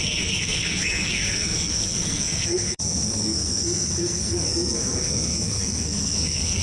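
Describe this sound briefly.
Forest ambience: a steady, high-pitched drone of insects.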